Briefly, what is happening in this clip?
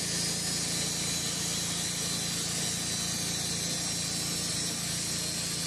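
Timber King bandsaw sawmill sawing a log cant: the mill's motor runs steadily under a constant high hiss from the blade and the sawdust it throws.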